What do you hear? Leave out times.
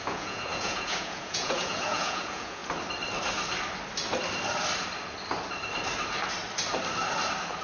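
Medical sterilization reel and pouch bag making machine running.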